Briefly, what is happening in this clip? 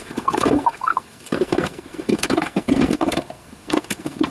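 Hand deburring tool scraping along the cut edges of a square opening in a steel ammo can, in short irregular strokes. Clicks and knocks come in as the can is turned and handled.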